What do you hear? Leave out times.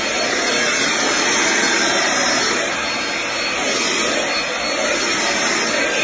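Stick vacuum cleaner running steadily as it is pushed over a hard floor.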